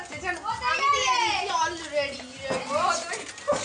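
Children and adults talking and calling out close by, with a long high-pitched child's call rising and falling about a second in. A short sharp knock comes just before the end.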